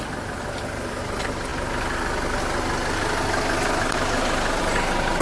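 Force Traveller van's diesel engine idling steadily, growing louder as the front of the van is approached. A sharp click sounds about three and a half seconds in, and a couple of softer clicks come near the end.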